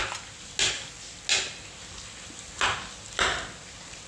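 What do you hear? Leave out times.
A perforated metal serving spoon knocking against a metal cooking pot while mixing rice into chicken masala for biryani. About six sharp knocks, unevenly spaced, each with a short ring.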